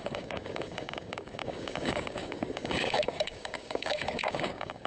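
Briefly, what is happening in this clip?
Tall grass rustling and crackling against the camera and microphone as the angler moves and crouches in it, an irregular run of scratchy clicks with louder bursts now and then.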